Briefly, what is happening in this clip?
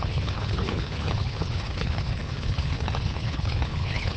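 Light rain falling on a pond and the grass around it: a faint, steady hiss with scattered drop ticks.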